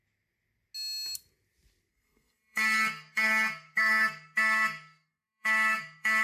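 Fire alarm horn-strobe sounding the code 4-4 pattern: four loud, short horn blasts, a pause, then the next group of four begins. A short high beep comes about a second in, before the blasts start.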